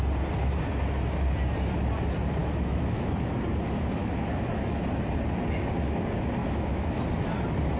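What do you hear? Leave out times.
Thalys high-speed train running at speed, heard from inside the carriage: a loud, steady low rumble.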